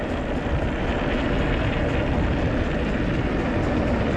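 Steady rush of wind on the microphone mixed with the tyre noise of a mountain bike riding along a dirt trail.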